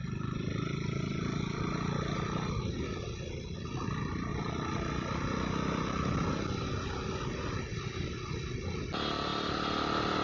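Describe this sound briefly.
Custom chopper motorcycle's engine running while riding.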